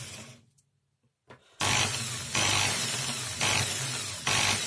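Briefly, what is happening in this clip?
Brushed electric motor of a PROTON corded drill-driver, housing open, switched on in several short runs, each starting suddenly and fading as it runs down. It has a rattle that the owner traces to the armature bearing, loose in its seat and bouncing as it spins.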